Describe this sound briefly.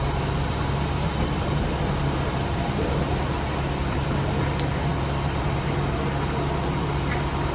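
A steady low mechanical hum with an even hiss, unchanging throughout.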